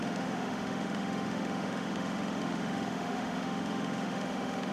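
Westinghouse iGen4500 inverter generator running steadily with no load: an even engine drone with a thin constant whine above it.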